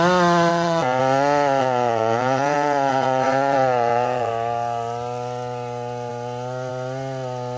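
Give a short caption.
Two-stroke chainsaw cutting timber, its engine pitch repeatedly rising and dipping as the chain loads up in the cut, with brief drops in throttle.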